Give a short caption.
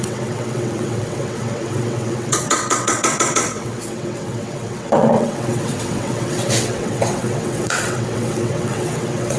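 Steel spoon scraping and clinking against a stainless steel bowl, mixing powdered sugar into thick hung curd, with scattered taps throughout.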